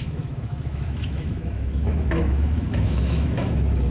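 Wet squelching and smacking as hands mix rice with dal and curry and the eaters chew, with a few short sharp clicks about two seconds in and near the end, over a steady low hum.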